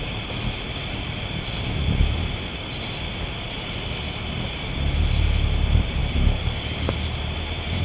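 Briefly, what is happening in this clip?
A steady, high-pitched chorus of evening insects, such as crickets or katydids, running without a break.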